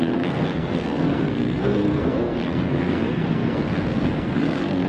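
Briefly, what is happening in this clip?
Four-stroke supercross dirt bikes riding the track, their engines revving up and dropping off in pitch as the riders work the throttle through turns and jumps.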